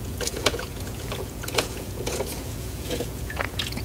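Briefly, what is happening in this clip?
Wooden spoon scraping and pressing wet corn purée through a fine-mesh sieve set on a blender jar: faint, scattered soft scrapes and light clicks over a low steady hum.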